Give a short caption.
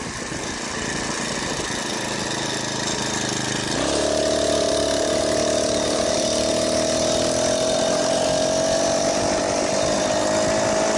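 Small 49cc four-stroke motorized-bicycle engine under way.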